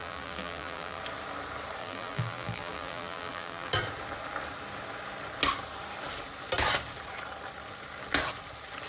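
Metal spoon stirring tomato sauce into mince frying in a stainless steel pot, over a steady sizzle. Four sharp knocks of the spoon against the pot come in the second half, one to two seconds apart.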